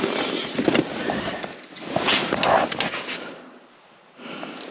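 Rustling and crunching handling noise with scattered clicks, from gloved hands working a tractor's oil dipstick and footsteps in snow. It comes in bursts and briefly drops away near the end.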